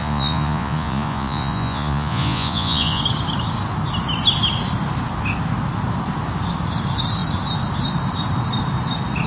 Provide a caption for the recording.
Birdsong in a park. Peaceful